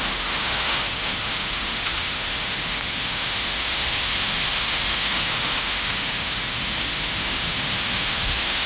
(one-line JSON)
{"title": "počerady Česká republika - rakosí ve větru", "date": "2016-12-02 13:31:00", "latitude": "50.42", "longitude": "13.66", "altitude": "250", "timezone": "Europe/Prague"}